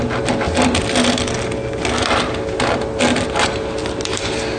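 Pencil scratching along a steel square on a wooden board, marking a cut line in a series of short strokes.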